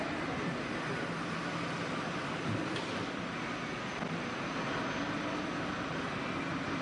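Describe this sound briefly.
Steady machinery noise from an automatic-loading CNC nesting router running, broken by four brief sharp clicks.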